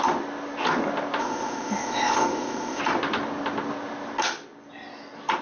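Scattered sharp metal clicks and clacks of a steel wrench and door-latch bracket being worked on an old car door, the loudest about four seconds in. A steady low background hum cuts off just after that loudest clack.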